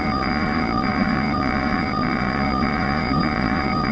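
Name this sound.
noise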